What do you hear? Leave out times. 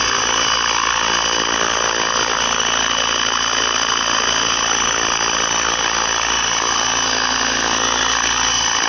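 HK600GT 600-size electric RC helicopter hovering, with its 1200KV motor and rotors running as a steady high whine. It swells a little at times as the pilot works the throttle and pitch.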